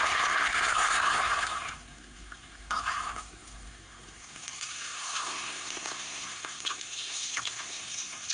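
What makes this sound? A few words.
frying egg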